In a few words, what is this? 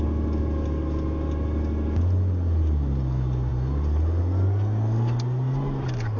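car engine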